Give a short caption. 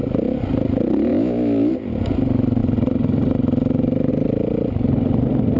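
Dirt bike engine running hard, heard from on board the bike, the throttle opening and closing so the pitch sweeps up and down a few times as it rides through leaf piles.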